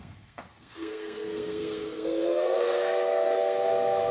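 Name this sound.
steam whistle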